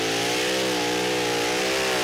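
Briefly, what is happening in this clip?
Supercharged engine of a Mini Rod pulling tractor running at full throttle under load, its pitch wavering up and down as it pulls.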